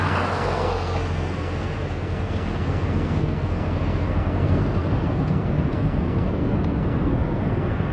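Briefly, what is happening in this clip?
Boeing 787-9 airliner's jet engines running at taxi power as it rolls onto the runway.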